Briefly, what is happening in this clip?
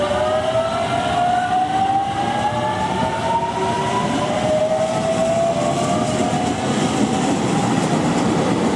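JR Kyushu 813 series electric train pulling away and gathering speed. Its inverter-driven traction motors whine in several tones that dip.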